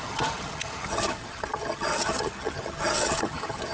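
Hand tools working a fresh ash log: scattered light knocks and clicks on wood, with two short scraping strokes about two and three seconds in.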